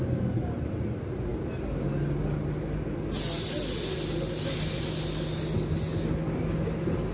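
Interior sound of a Scania K250UB city bus, its rear-mounted Scania OC09 in-line six-cylinder engine running steadily. About halfway through, a loud hiss of compressed air from the bus's pneumatic system lasts about three seconds and cuts off.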